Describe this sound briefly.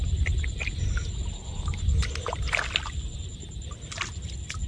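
Hands sloshing and splashing in shallow muddy water, feeling through the mud for snails, with scattered small splashes and clicks over a steady low rumble.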